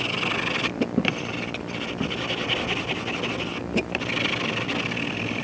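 Light scraping and rubbing of a long aluminium fret-levelling beam handled over the frets of a guitar neck, with a few small knocks.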